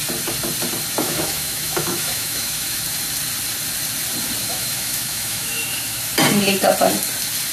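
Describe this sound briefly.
Goat liver pieces sizzling in hot oil in a kadai, with a wooden spatula stirring and knocking against the pan at irregular moments.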